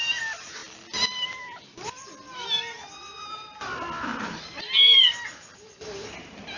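Kittens meowing: a string of short, high meows, the loudest about four and a half seconds in.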